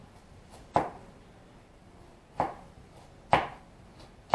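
Kitchen knife chopping vegetables on a cutting board: four single sharp strikes at a slow, uneven pace, about one a second.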